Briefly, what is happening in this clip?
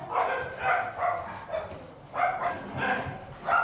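Several small dogs barking over and over, the barks coming in quick runs with short pauses between them.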